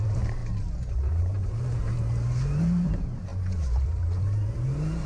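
Turbocharged Nissan TB42 straight-six of a GQ Patrol competition truck revving up and down under load, heard from inside the cab. The engine pitch climbs about two to three seconds in, drops, then climbs again near the end.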